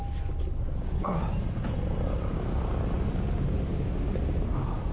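Steady low rumble of city traffic, with a couple of brief clicks.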